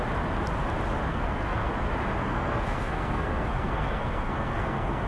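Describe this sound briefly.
Steady roar of road traffic on a nearby freeway, with no single vehicle standing out.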